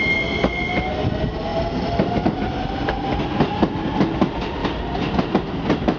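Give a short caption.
Hokuso Railway 7500-series electric commuter train pulling out: a steady electric whine gives way to a tone rising in pitch as it accelerates.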